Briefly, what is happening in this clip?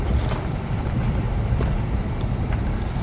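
Wind buffeting the microphone over a steady low rumble, as from a moving vehicle.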